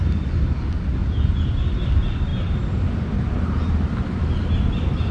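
A bird chirping in quick runs of short repeated notes, twice: about one and a half seconds in and again about four and a half seconds in. Underneath is a steady low rumble of wind on the microphone.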